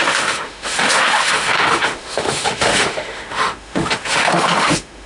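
Paper rustling: loose printed sheets being handled and pages of a spiral-bound booklet being turned, in several short crinkling swishes.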